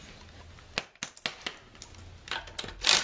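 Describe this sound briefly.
Cordless impact wrench spinning 21 mm lug nuts off a minivan's rear wheel in about four short bursts, each a brief whine that winds up and down. Sharp metallic clinks come in between.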